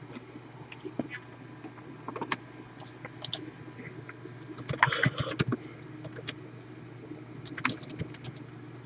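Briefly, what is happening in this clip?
Laptop keyboard being typed on: faint, irregular key taps and clicks.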